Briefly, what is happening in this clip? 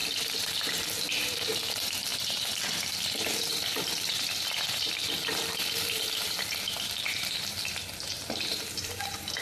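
Hot oil sizzling in a steel kadai as pieces of fried fish are lifted out, with a steel ladle scraping and clinking against the pan.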